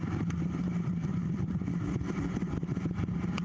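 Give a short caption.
Steady rumble of bicycle tyres rolling over a gravel trail, mixed with wind rushing over a handlebar-mounted camera, with a constant low hum and an even level throughout.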